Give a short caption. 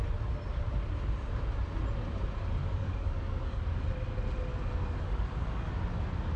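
City street traffic: a steady rumble of passing vehicles.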